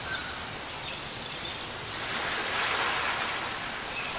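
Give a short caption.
Birds chirping and trilling over a steady hiss of background noise.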